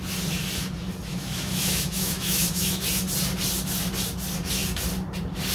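Hand wet-sanding of a 1969 Corvette's fiberglass hood: wet sandpaper rubbed back and forth over the panel in an even rhythm of about three strokes a second. A steady low hum runs underneath.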